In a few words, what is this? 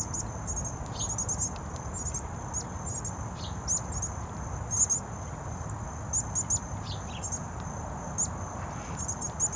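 insects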